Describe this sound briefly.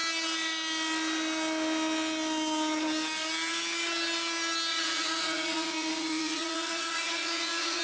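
Oscillating multi-tool fitted with a carpet-knife blade tack-welded on at right angles, starting up and cutting through a car tyre's rubber: a steady buzzing hum whose pitch dips briefly a few times.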